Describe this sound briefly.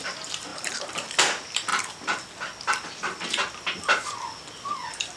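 Eating sounds: rice and chicken curry eaten by hand from metal plates, with many quick wet mouth clicks and smacks and fingers working the food on the plates. Short wavering animal calls sound from the background now and then.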